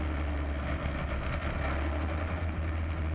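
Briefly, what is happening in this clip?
Onboard engine of a dirt-track race vehicle running steadily at low speed, heard as a loud, continuous low rumble through the onboard camera.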